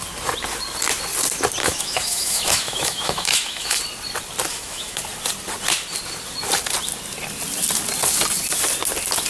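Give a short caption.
A large sheet of birch bark crackling and rustling as it is peeled and pulled away from a birch trunk, with many sharp snaps and a flapping rustle as the stiff sheet is handled.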